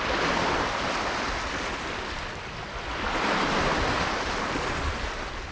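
Waves washing against a jetty in two slow swells, over a steady hiss of rain and wind.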